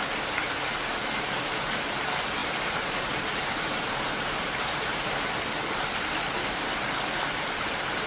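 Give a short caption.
Steady, even rain falling, a continuous hiss with no let-up or change.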